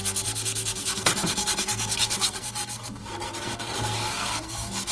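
A big paintbrush scrubbing oil paint onto a white painting surface, many quick back-and-forth strokes a second, with a brief pause about three seconds in.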